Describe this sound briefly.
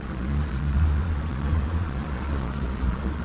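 Boat engine running steadily underway: a low drone that swells and eases, with a steady rushing hiss of water and wind over it.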